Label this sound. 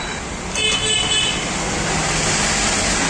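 traffic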